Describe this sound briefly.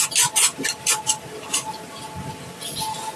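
Kitchen knife chopping raw potato on a plastic cutting board: scattered light taps.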